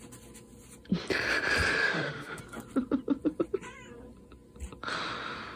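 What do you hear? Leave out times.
Domestic cat hissing and growling in defence at a dog standing over her.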